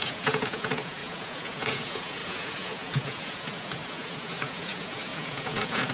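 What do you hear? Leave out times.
A square of origami paper being folded and creased by hand: scattered crinkles, scratches and light clicks as fingers press and slide along the folds.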